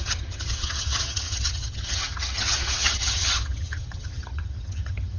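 Translucent plastic wrapping bag crinkling and rustling as it is pulled off a boxed TV box, dense for about four seconds. Then it eases into a few light clicks and taps as the box is handled, with a steady low hum underneath.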